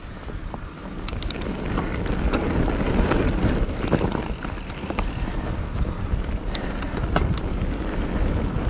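Wind rushing over the microphone and mountain bike tyres running over a rough trail, getting louder about half a second in as the bike picks up speed. Scattered sharp clicks and rattles come from the 2016 YT Capra AL 1 bike.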